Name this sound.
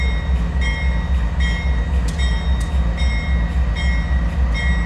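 diesel locomotive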